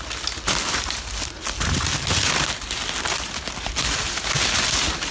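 Footsteps crunching and crackling through dry leaf litter and twigs, with leafy branches brushing past, in uneven bursts.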